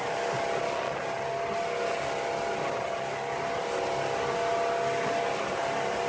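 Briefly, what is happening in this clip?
Motorboat engine running steadily at speed, a constant drone with no change in pitch, over a steady rush of wind and water as the hull crosses choppy water.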